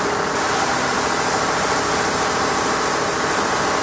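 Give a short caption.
Thai longtail boat's engine running steadily at cruising speed: a loud, even drone with a rush of water and wind from the moving hull.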